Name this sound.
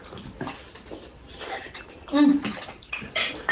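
cutlery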